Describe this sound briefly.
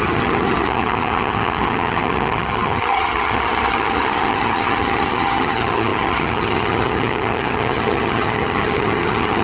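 Shantui DH17C2 crawler bulldozer working, its diesel engine running steadily as it pushes a load of dirt.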